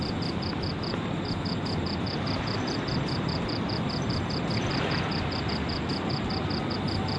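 A steady rushing noise, with an insect chirping in a fast, even rhythm of about three to four chirps a second.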